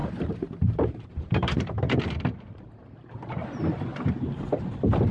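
Knocks and thumps of gear being handled in a small boat: several sharp knocks in the first two seconds, a quieter lull, then more knocking near the end.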